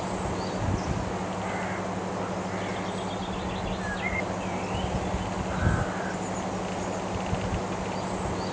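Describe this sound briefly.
Outdoor nature ambience with scattered short bird calls and occasional low thumps over a steady low hum.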